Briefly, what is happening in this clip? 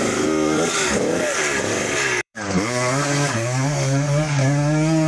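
Dirt bike engine revving hard under load on a steep, muddy uphill climb, its pitch swinging up and down with the throttle.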